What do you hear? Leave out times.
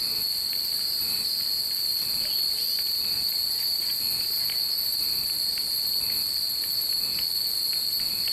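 A steady, loud chorus of cicadas, with many wind chimes (furin) hung in a tree tinkling lightly and irregularly over it.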